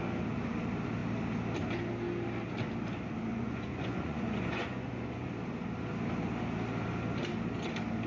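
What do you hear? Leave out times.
JCB 3DX backhoe loader's diesel engine running steadily under load as the backhoe arm digs, the bucket scraping through soil and stones, with sharp cracks and clunks now and then.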